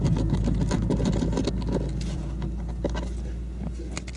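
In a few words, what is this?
ratchet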